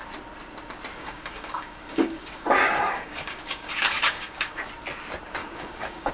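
A man breathes out heavily in one loud rush after gulping from a plastic soda bottle, with small clicks and crinkles as the bottle's cap and plastic are handled.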